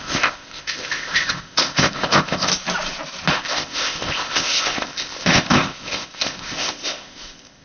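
A cardboard box being opened by hand: tape and flaps pulled apart, with crackling, rustling and sharp snaps of cardboard, the loudest snaps about three and a half and five and a half seconds in. It dies down about seven seconds in.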